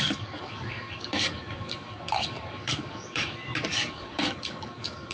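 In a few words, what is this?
cutlery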